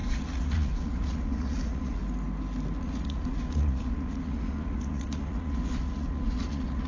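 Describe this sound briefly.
Small objects being handled on a cloth-covered table: paper cards and printed cloth rustling, with a few small clicks from a plastic CD jewel case. A steady hum runs underneath.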